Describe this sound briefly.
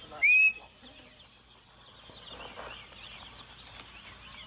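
Ducklings peeping.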